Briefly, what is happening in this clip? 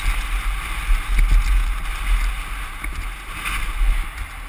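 Wind buffeting a helmet-mounted camera during a downhill mountain-bike ride, with the rush and rattle of tyres and bike over a rough dirt trail.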